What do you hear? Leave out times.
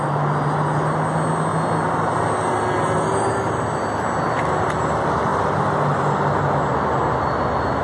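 Electric RC plane's BlueWonder brushless motor and GWS 8060 propeller whining in flight.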